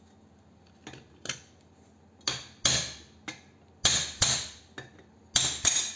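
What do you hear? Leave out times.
Sharp metal-on-metal clinks and clatter of steel pieces on a steel workbench, with bursts of ringing hammer blows on a cold chisel cutting into a small transformer's copper winding and laminated steel core.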